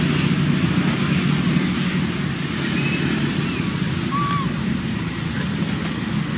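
Steady low outdoor rumble with two faint, short, high calls, one about two and a half seconds in and another about four seconds in.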